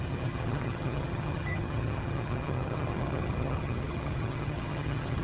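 Steady low rumble of a car heard from inside the cabin, with a faint steady high tone above it.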